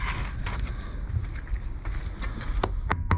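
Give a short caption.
Bricklayer's steel trowel scraping mortar.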